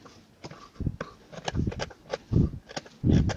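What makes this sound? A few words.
scissors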